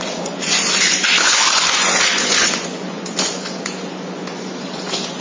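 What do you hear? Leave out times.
Packing tape and wrapping on a book parcel being peeled and handled, crinkling and rustling in several irregular bursts.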